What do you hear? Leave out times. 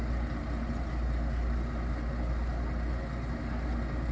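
Steady low rumble of the Irmãos Miranda riverboat's engines running as the boat comes in to port.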